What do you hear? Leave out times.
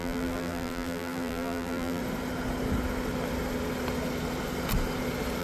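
Car engine idling steadily, a low even hum.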